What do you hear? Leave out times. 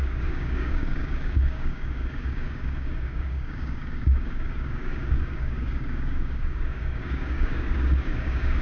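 KTM enduro dirt bike engine running as the bike rides along a rough stony track, under heavy wind buffeting on the camera's microphone.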